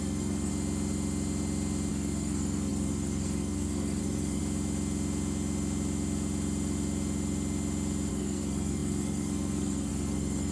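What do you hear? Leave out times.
Samsung front-loading washing machine spinning its drum at 1350 RPM, a steady, loud hum of several tones with a fast regular pulse underneath.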